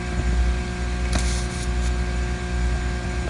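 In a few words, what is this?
hum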